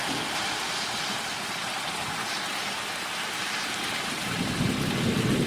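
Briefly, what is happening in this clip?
Steady rain and running storm water, with cars passing on the wet road.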